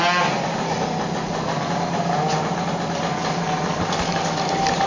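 Steady low engine drone with an even, unchanging pitch.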